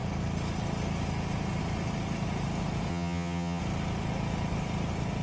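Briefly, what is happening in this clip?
An engine running steadily at constant speed, a loud, unchanging drone.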